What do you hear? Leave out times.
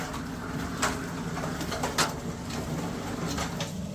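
An engine running steadily.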